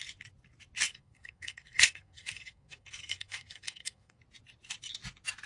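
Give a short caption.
Small plastic Shift Car toys being handled and picked up, clicking and rattling against one another in quick, irregular bursts.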